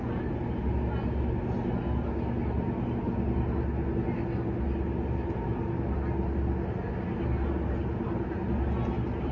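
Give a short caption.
Running noise heard inside a Kinki Sharyo–Kawasaki MTR Tuen Ma line train car in motion: a steady rumble of wheels and running gear with a constant hum.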